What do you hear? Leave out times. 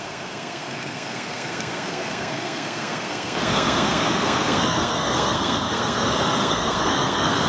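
Steady rushing of water from Gullfoss waterfall, the two-tiered falls on the Hvítá river.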